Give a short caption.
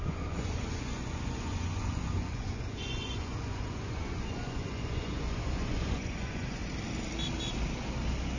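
City road traffic heard from inside a moving vehicle: a steady engine rumble and tyre and road noise.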